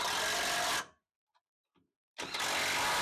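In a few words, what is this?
impact driver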